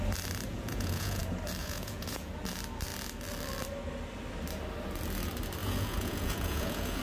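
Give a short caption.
Electric welding arc crackling in short runs that start and stop as tack welds are laid on a steel pipe joint.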